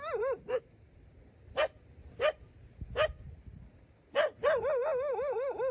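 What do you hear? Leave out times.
A dog barking.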